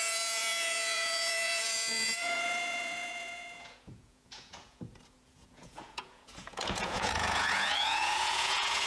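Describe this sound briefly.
Thickness planer running steadily.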